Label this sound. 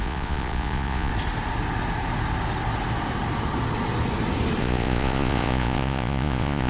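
diesel locomotive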